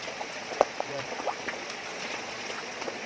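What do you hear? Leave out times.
Shallow river running over rocks, a steady rush of water, with a few light knocks and splashes.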